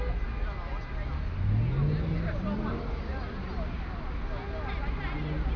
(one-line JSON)
{"title": "Fuzhou Road, Shanghai - soundwalk", "date": "2013-11-23 16:59:00", "description": "Walking in the street, Traffic Sound, Street, with moving pedestrians, Binaural recording, Zoom H6+ Soundman OKM II", "latitude": "31.23", "longitude": "121.47", "altitude": "15", "timezone": "Asia/Shanghai"}